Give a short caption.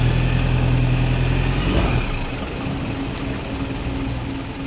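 Isuzu NPS 4x4 truck's turbo-diesel engine running under load at low speed as it crawls over a rocky creek-bed track, the engine note swelling and easing, with a few sharp knocks as the tyres and body work over the rocks.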